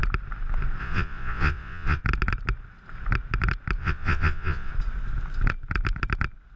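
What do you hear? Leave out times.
Mountain bike riding fast over a rough, stony dirt track.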